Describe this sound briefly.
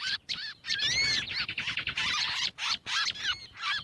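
Bird-lure recording of small songbirds calling: agitated prenjak lumut (tailorbird) chatter mixed with kancilan bakau (mangrove whistler) and sogon calls. It is a dense run of rapid, high, repeated chirps and short rising-and-falling whistled notes.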